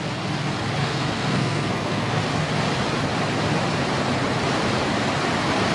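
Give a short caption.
Steady rush of a rocky stream's rapids, white water pouring over small cascades, with two brief dips in the sound.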